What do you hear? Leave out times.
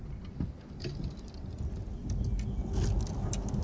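Wind buffeting the microphone in a low rumble that comes and goes, with scattered clicks and light rattles of fishing tackle being handled.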